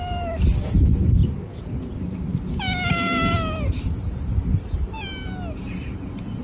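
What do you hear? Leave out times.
A cat meowing over and over.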